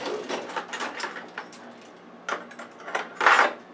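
Metal utensils clinking and rattling as a smaller spoon is fetched from among the kitchen cutlery: a run of light clicks, then a louder rattling scrape about three and a half seconds in.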